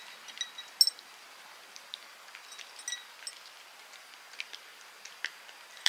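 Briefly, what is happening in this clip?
Two cats eating small treats from ceramic saucers: irregular clicks and clinks of teeth and treats against the saucers, some ringing briefly.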